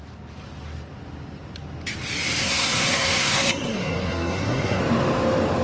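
Garden hose spray nozzle spraying water: a loud hiss starts about one and a half seconds in and lasts about a second and a half, then eases to a softer steady spray.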